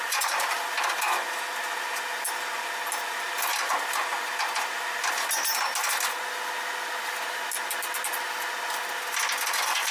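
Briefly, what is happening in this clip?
Scattered metallic clinks, clanks and rattles of a steel parking brake cable and its fittings being handled and worked into place under a truck frame, coming in clusters, over a steady hum.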